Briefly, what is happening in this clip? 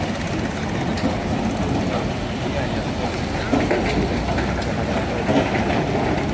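Steady rumbling outdoor noise over an earthworks site, from wind on the microphone and distant heavy machinery.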